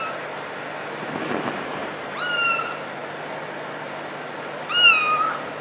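A kitten meowing three times in short, high-pitched mews, the last one the loudest and longest.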